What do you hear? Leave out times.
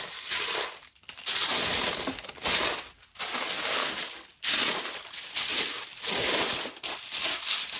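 Tissue paper rustling and crinkling in irregular handfuls as it is folded back and a tissue-wrapped handbag is lifted out of a box. There is one sharp thump late on.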